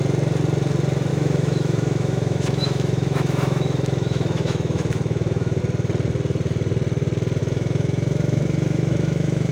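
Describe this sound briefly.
Vehicle engines running steadily, a low even hum.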